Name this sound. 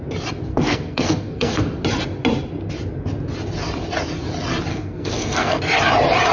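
spatula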